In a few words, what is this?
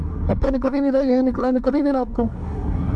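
motorcycle engine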